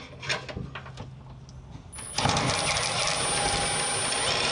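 A few light knocks, then about halfway in an electric drill starts and runs steadily under load, its 1/4-inch bit drilling the first pilot hole up through the truck bed from underneath, with a rising whine near the end.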